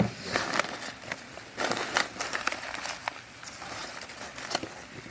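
Crumpled packing newspaper rustling and crinkling as a hand digs through it in a plastic tub, in short irregular rustles with a few small clicks.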